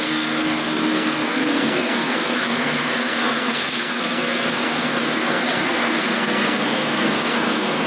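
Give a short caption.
A steady, loud rushing of air, like a blower or extractor running.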